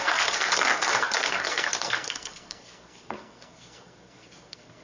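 Audience applause dying away over the first two and a half seconds, then a single light knock.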